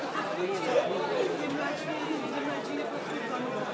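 Speech over the chatter of a crowd in a large, busy hall.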